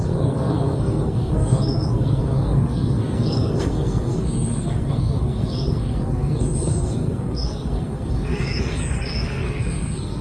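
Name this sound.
bird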